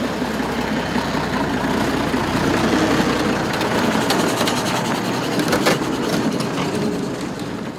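Loaded logging truck rolling along a dirt forest track: the engine runs under a steady noise of tyres on dirt and gravel, with a few sharp knocks and rattles from the truck about halfway through.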